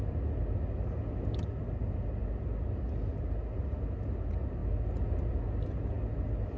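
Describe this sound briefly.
Steady low rumble of a pickup truck idling, heard from inside the cab while it warms up on a very cold morning.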